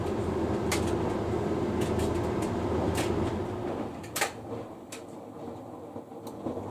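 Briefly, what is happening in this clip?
Hoover Link X Care condenser tumble dryer running: a steady motor and fan hum with occasional light clicks.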